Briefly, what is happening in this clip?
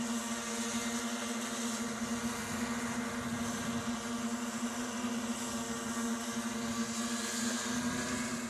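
Radio-controlled model helicopter with a truck-shaped body flying back and forth.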